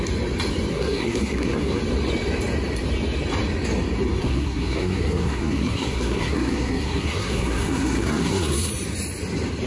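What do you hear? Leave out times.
Freight train's covered hopper cars rolling past close by: a steady rumble of steel wheels on rail, with scattered sharp clacks from the wheels.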